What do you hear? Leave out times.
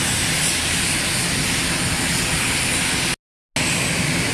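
Airbus A320-214's CFM56 jet engines running at taxi power: a steady, loud rush of noise with a high whine on top.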